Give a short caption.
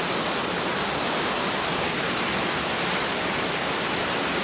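Waterfall pouring down into its pool: a steady, unbroken rush of falling water.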